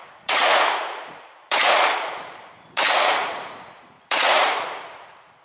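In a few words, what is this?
pistol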